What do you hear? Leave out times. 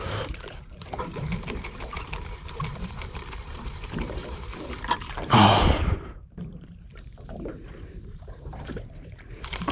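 A spinning reel being wound while a metal jig is worked from a small boat, with water sloshing around the hull. Short loud bursts of a man's voice cut in several times.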